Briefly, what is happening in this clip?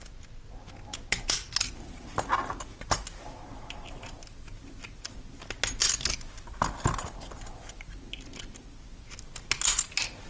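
Sharp metallic clicks and clinks in a few separate groups as a 5-tooth comb pick is worked into brass Master Lock 150 and 160 series padlocks and their shackles pop open, with the keys hanging on the locks jingling.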